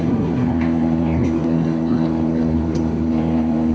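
A motor running steadily at an unchanging pitch, a constant low hum, with a few faint ticks over it.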